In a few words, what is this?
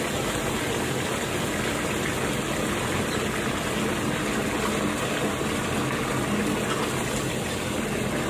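water tap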